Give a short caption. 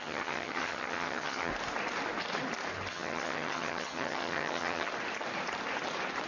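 A large crowd applauding steadily: many hands clapping at once, without a break.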